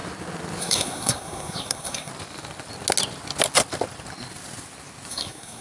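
A handful of sharp clicks and crackles close to the microphone, one about half a second in and a tight cluster a little past two and a half seconds in. Behind them a small bird gives a short, high, falling chirp now and then.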